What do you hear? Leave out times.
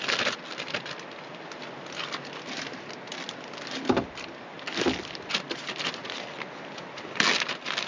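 Plastic bag rustling and crinkling in several short bursts as a baguette is handled in it and pulled out.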